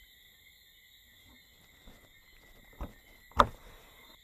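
A knife chopping sweet corn: two sharp knocks about three seconds in, half a second apart, the second the louder. A steady high chorus of crickets runs underneath.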